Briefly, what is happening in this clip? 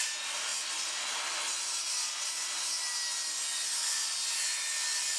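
Benchtop table saw running and ripping a board lengthwise into thin strips.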